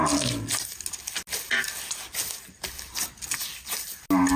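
A cow mooing: the end of one long moo at the start, and another long moo beginning near the end. In between, faint soft pats and clicks from hands kneading finger-millet dough.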